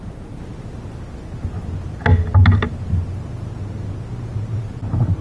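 Mostly quiet, with one sharp knock about two seconds in and two smaller knocks right after, then a few faint clicks near the end: handling noise as a caught largemouth bass is unhooked and lifted in a plastic kayak.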